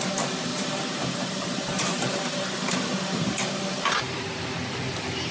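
Homemade belt grinder's washing-machine motor running with a steady hum, with a few sharp clicks and knocks from hands handling the grinder's wooden frame and tracking arm. The hum changes pitch about three and a half seconds in.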